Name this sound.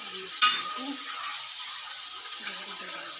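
frying food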